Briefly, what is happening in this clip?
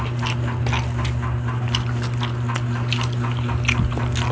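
Close-up mukbang eating: several people chewing grilled barbecue skewers and rice, with many short mouth clicks and smacks, over a steady low hum.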